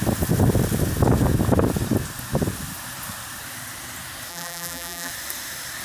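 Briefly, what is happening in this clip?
Heavy thunderstorm rain pouring down.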